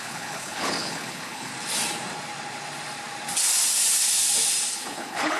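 New Way Mammoth garbage truck running at a standstill, with two short hisses of released air. About three seconds in comes a loud hiss of air lasting about a second and a half.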